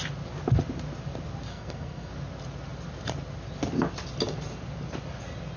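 Beyblade top being handled on a wooden table: a knock about a second in, then a few faint clicks of its parts between about three and four and a half seconds.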